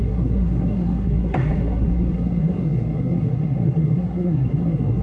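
Steady low room hum with a brief sharp click about one and a half seconds in.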